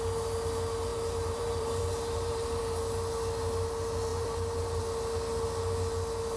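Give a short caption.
Laser cutter running as it cuts a wooden sheet: a steady mechanical hum with one strong, steady mid-pitched tone over it.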